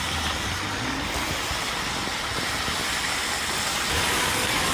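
Steady hiss of heavy rain and car tyres on a wet road, with a low rumble of traffic.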